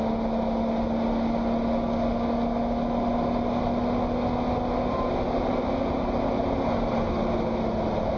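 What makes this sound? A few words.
car engine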